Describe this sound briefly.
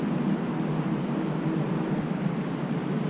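Crickets chirping faintly in short, high, irregular chirps over a steady low outdoor hum, with a couple of faint clicks.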